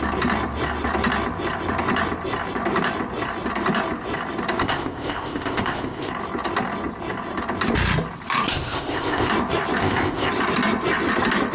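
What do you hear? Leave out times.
Hercules 5E five-horsepower hit-and-miss gasoline engine running: a steady, fast clatter of valve gear and governor as it coasts between firings.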